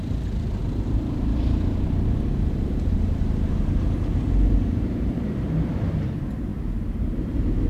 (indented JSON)
{
  "title": "Berlin: Vermessungspunkt Friedelstraße / Maybachufer - Klangvermessung Kreuzkölln ::: 17.12.2010 ::: 17:59",
  "date": "2010-12-17 17:59:00",
  "latitude": "52.49",
  "longitude": "13.43",
  "altitude": "39",
  "timezone": "Europe/Berlin"
}